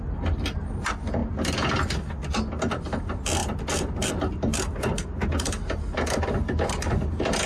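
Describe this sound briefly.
Hand ratchet wrench clicking in runs of strokes as the mounting bolts of a rear strut tower bar are tightened down, with a few sharper metal knocks among the clicks.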